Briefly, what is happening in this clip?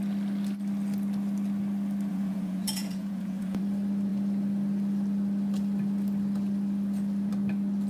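Spring rolls deep-frying in hot oil in a wok, a fine crackling sizzle, with occasional clinks of metal tongs against the wok. A steady low hum runs underneath throughout and is the loudest thing.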